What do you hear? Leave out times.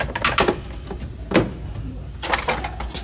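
Plastic ice bucket being worked out of and back into the ice compartment on a Beko side-by-side refrigerator's freezer door: a string of irregular plastic knocks, clunks and scrapes.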